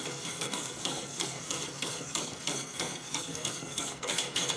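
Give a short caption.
Metal wire whisk beating a liquid mixture in a stainless steel pot.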